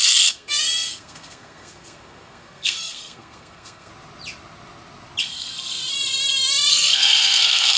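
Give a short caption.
Asian small-clawed otter squealing.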